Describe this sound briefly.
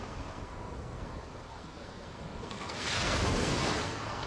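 Ocean surf breaking close on a sandy beach: a continuous wash that swells with each breaking wave.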